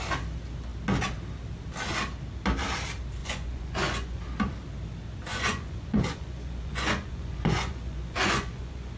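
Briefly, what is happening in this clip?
Wide metal drywall knife scraping and smoothing spackling paste over a drywall patch in repeated short strokes, with a few sharper clicks of the blade against the wall.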